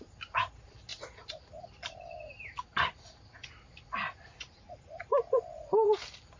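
Short animal or bird calls repeating at the same mid pitch, with a cluster of higher cries about five seconds in, among scattered sharp clicks and crackles.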